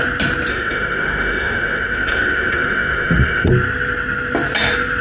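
A metal spoon scooping potato curry out of a metal pressure cooker onto a plate: a few clinks and knocks of spoon against pot and plate, the loudest near the end, over a faint steady hum.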